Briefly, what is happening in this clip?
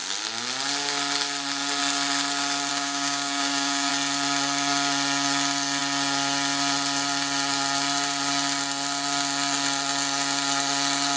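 A few short beeps.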